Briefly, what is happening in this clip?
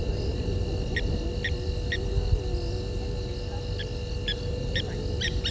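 Night-time chorus of calling frogs and insects.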